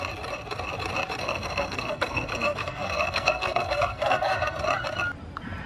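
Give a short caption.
Wooden pestle grinding and rubbing around the inside of a wooden mortar, working a wet paste of pounded chili, garlic, sugar and fish sauce into a dipping sauce.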